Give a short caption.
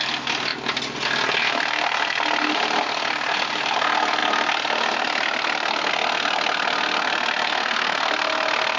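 OX-8000 8-inch PTO-driven wood chipper running with its power-feed rollers pulling long branches in and the knives chipping them steadily.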